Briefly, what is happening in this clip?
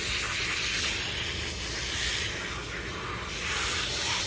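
Water jetting from a garden-hose spray nozzle onto an air conditioner's condenser coil.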